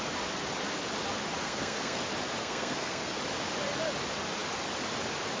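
Steady, even rushing noise that holds at one level without rhythm or change, with a few faint, brief pitched sounds standing out now and then.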